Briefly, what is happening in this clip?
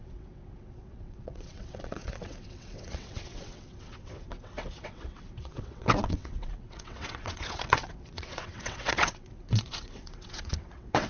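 Foil wrapper of a trading card pack crinkling and tearing as it is handled and ripped open.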